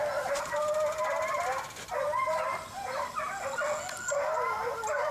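A pack of hunting hounds bays on a bobcat's trail. Several dogs' voices overlap in a continuous, wavering chorus.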